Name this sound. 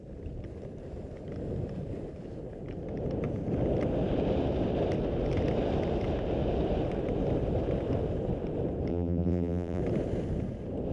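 wind noise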